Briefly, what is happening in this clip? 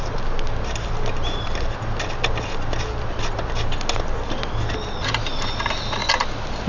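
Light metal clicks and taps as the cap and knob on a small copper hurricane lantern's base are handled, with a few short bird chirps.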